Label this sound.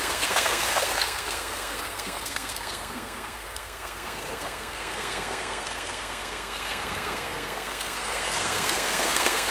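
fabric rustling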